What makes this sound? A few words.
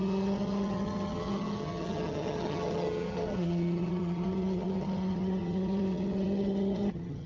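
car engine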